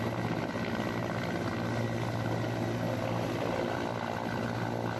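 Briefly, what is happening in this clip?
Mi-17-type twin-turbine military helicopter hovering low during a winch rescue: a steady, loud rotor and turbine drone that never lets up.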